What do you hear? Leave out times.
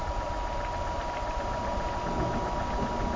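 Steady background hiss with a constant thin whine and a low rumble underneath; no thunder is heard.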